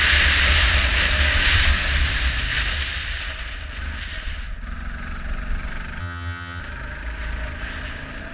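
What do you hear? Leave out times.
ATV engine running under way on a dirt trail, rising and falling with the throttle and easing off briefly a few times, with a heavy wind rumble on the microphone.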